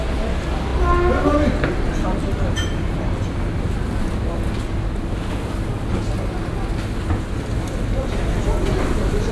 paris, rue au maire
narrow road with cobbled pavement and all chinese shops. a transport waggon passes by and stops as it loads nearly falls down
international cityscapes - sociale ambiences and topographic field recordings